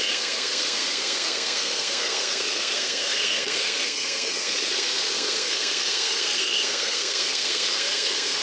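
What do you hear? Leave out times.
Steady hiss of tropical forest ambience.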